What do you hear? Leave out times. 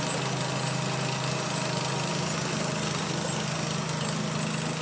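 Aquatic weed harvester's engine and conveyor running steadily while offloading harvested lake weeds, a constant low mechanical drone.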